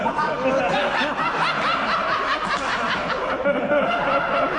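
Men laughing, with chuckles and snickers.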